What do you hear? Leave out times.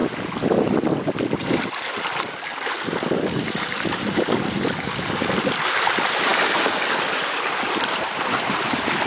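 Water rushing and splashing along the hull of a fast-moving sailboat, with wind buffeting the microphone.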